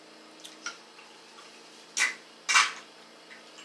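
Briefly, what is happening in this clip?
Close-up eating sounds as meat is eaten off a bone: faint wet mouth clicks and smacks.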